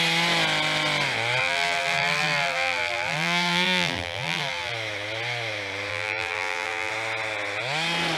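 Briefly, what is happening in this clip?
Two-stroke chainsaw cutting wood, its engine pitch sagging under load and climbing again as it revs, over and over.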